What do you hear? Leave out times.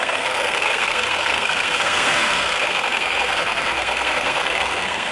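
Compact cordless reciprocating saw cutting through a pickup's steel frame horn.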